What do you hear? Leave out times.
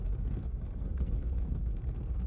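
Off-road vehicle driving on a rough dirt trail: a steady low rumble of engine and tyres with a rough, rattly texture.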